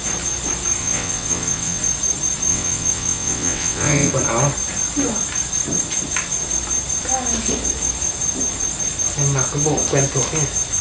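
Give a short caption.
Insects chirring in a steady, fast-pulsing, high-pitched trill.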